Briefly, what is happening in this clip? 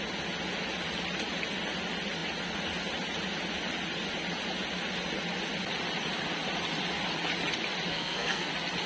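Steady rushing of running water.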